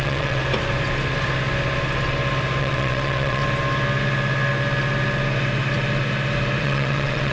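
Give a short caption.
Tractor engine running steadily under load with the mounted mower cutting grass, heard inside the cab.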